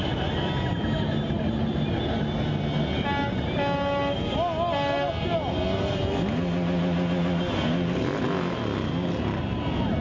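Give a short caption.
Many motorcycle engines running in a slow procession amid a shouting crowd, with long held horn blasts and tooting over the din.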